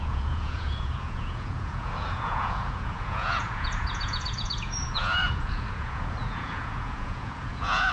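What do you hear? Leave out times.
Birds calling outdoors.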